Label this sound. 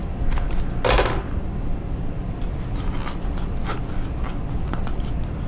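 scissors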